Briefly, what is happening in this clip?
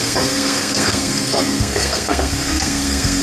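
Metal spatula scraping and tapping against a nonstick wok while stirring a frying spice masala with prawns, over a steady sizzle of oil.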